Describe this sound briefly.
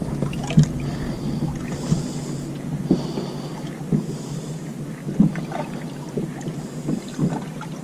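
Soft water and wind noise with scattered light clicks of hands on the rod.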